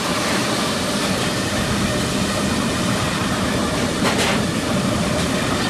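A 5-inch FPV quadcopter's T-Motor Velox 2207 brushless motors and propellers running steadily and loudly in flight, straining under the weight of a mirrorless camera.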